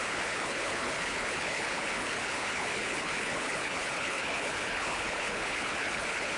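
Heavy rain pouring down: a loud, steady hiss.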